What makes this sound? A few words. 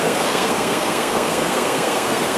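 river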